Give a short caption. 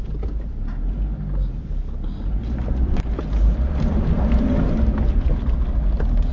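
Hyundai Galloper 4x4 running and driving slowly over a rough sandy desert track.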